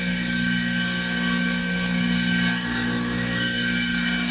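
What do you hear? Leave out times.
Wet tile saw running with its blade spinning, a loud, steady motor hum and whine that does not change.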